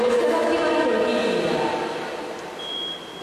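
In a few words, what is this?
voice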